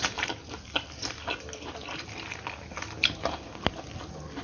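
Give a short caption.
Close-miked eating sounds: chewing and biting of chicken and rice eaten by hand, with many small clicks and crunches.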